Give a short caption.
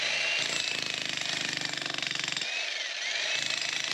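A VEVOR 110-volt electric demolition jackhammer with a chisel bit hammering into hard rock.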